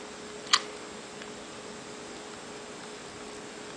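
A single short, sharp click about three quarters of a second in, the iPod touch's unlock click as the screen is slid open, over a quiet steady hiss with a faint hum.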